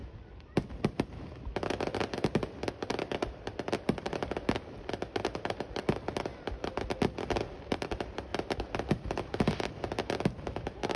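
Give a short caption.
Aerial fireworks shells bursting.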